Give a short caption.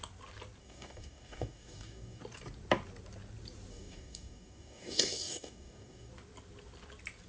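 Close-up chewing of soft boiled dumplings.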